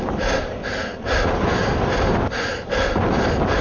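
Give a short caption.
A man panting hard and fast while running, with quick rhythmic footfalls.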